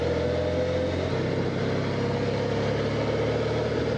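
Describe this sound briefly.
Honda Crosstourer's V4 engine running under way, with wind and road noise over it.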